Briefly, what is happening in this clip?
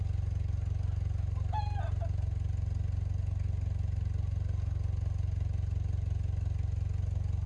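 Small tractor engine running steadily with a low, even drone while it tows a chicken coop.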